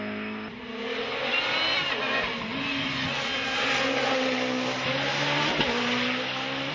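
Racing touring car engines at full throttle, revving high and dropping in pitch at each gear change as one car after another passes. The sound changes abruptly about half a second in and again near the end, where one car gives way to the next.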